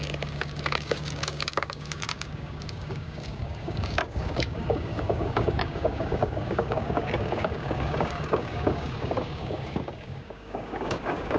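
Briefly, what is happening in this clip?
Rubber track of a JCB mini excavator rolling onto and crushing an electric leaf blower.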